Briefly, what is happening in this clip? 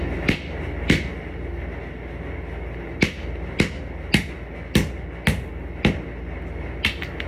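Small hammer striking chalky plaster-like chunks on a hard floor.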